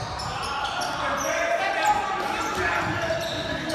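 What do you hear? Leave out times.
Live sound of a basketball game in a gymnasium: voices of players and people courtside echoing in the hall, with a basketball bouncing on the court.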